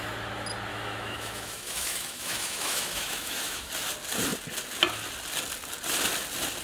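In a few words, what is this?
packing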